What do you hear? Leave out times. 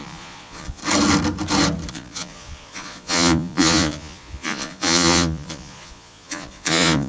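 Hand filing of a Stihl chainsaw chain: a round file drawn across the cutting teeth to sharpen them.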